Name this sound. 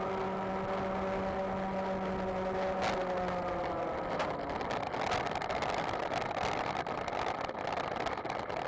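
kart engine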